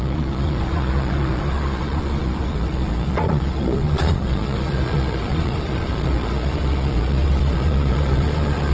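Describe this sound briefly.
Box-body Chevrolet Caprice engine idling steadily.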